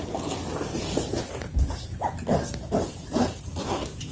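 A dog making a string of short vocal sounds, about seven of them a fraction of a second apart.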